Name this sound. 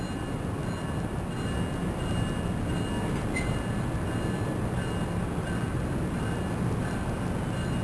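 passenger train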